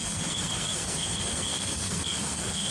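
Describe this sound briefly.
Outdoor insect chorus.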